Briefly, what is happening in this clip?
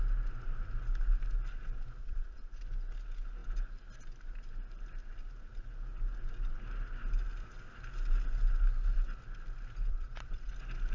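Mountain bike riding fast down a dirt singletrack, heard from a helmet-mounted camera: steady wind rush on the microphone with the rattle of tyres and frame over the trail.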